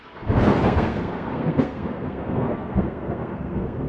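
Thunder: a crack about half a second in and another near two seconds, then a rolling rumble that slowly fades.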